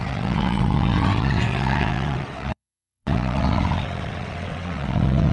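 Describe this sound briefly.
Turbocharged tractor diesel engine labouring under heavy load as it drags a weighted 20-disc harrow, its note rising and falling again and again.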